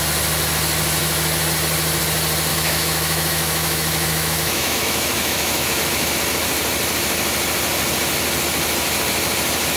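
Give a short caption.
Large sawmill log band saw running steadily while sawing a trembesi (rain tree) log: a dense, continuous machine drone with a strong low hum.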